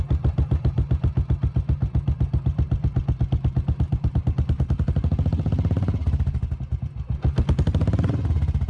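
Motorcycle engine running with an even, low, pulsing beat of roughly eight or nine pulses a second. The beat quickens a little past the middle as the bike is ridden.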